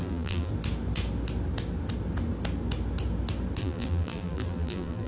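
Sharp clicks in an even beat, about three a second, over a low steady hum.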